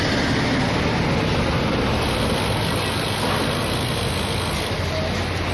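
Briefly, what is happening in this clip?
Road traffic heard from a moving bicycle: a steady rushing noise.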